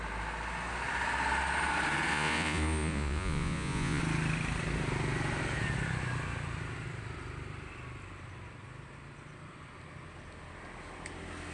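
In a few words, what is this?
vehicle engine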